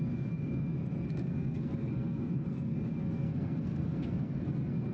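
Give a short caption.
Steady cabin noise of an Airbus A350-900 on approach, heard beside its Rolls-Royce Trent XWB engine: a deep rumble of airflow and engine with a steady hum and a faint high whine running through it.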